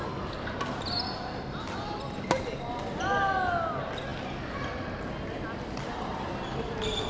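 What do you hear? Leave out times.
Echoing sports-hall din from badminton play: background voices with scattered sharp knocks and thuds.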